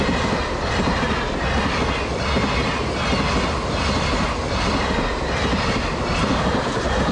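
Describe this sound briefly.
A JR Freight EF210 electric locomotive (EF210-146) hauling a container freight train approaches with a swelling rumble while the level crossing's warning bell rings.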